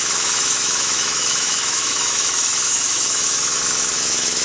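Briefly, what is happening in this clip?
Single-cylinder diesel engine running steadily, driving a homemade sawmill's circular saw blade, with a strong high hiss from the spinning blade over the engine's knocking beat.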